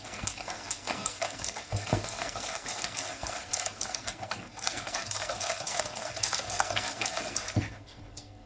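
Wire balloon whisk beating thick almond muffin batter in a stainless steel bowl: quick, busy wet scraping and light clinking of the wires against the bowl, stopping about a second before the end.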